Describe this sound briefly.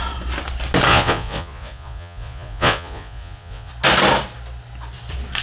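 Trading-card box and pack packaging being handled and opened.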